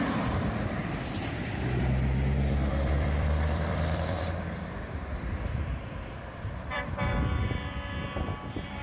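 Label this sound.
truck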